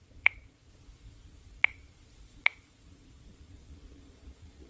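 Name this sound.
touchscreen tap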